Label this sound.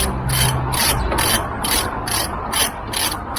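ratchet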